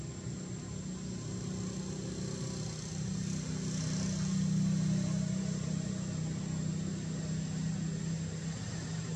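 A motor vehicle's engine hum that swells about three and a half to five and a half seconds in and then eases off, over a thin, steady, high-pitched whine.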